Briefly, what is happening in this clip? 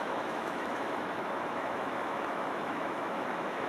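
Steady, even rushing noise with no separate events or calls.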